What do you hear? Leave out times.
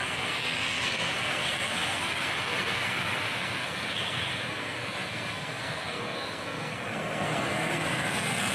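KAI CC 206 diesel-electric locomotive hauling a train of ballast wagons amid street traffic, its engine growing louder as it draws near and passes close by, with a steady hum at its loudest.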